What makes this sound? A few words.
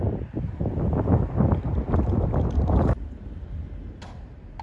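wind noise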